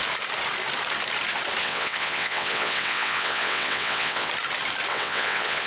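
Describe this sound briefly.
Many small plastic balls clattering continuously through a large Lego ball-transport machine, rolling, dropping and knocking on Lego parts in a dense, steady patter like rain.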